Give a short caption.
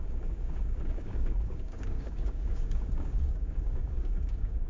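Jeep Wrangler driving on an off-road trail.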